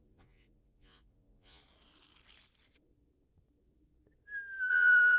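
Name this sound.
shell whistle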